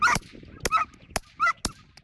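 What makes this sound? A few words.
dog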